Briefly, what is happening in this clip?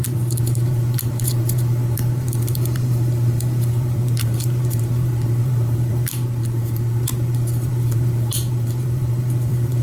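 Single-pin picking an American 1100 padlock: the pick's steel tip scrapes and clicks against the pin stacks in scattered light clicks at irregular intervals, over a steady low hum.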